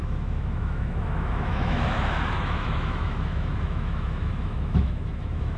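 A vehicle passing on the highway: its road noise swells and fades about two seconds in, over a steady low rumble. A single knock about five seconds in.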